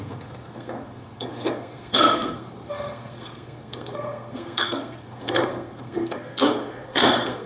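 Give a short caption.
Thin metal grill rods clinking and scraping against metal tubes as they are slid one after another through the holes of a home-made portable grill frame: irregular light metallic clicks and taps.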